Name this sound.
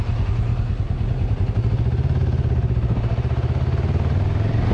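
motorcycle engine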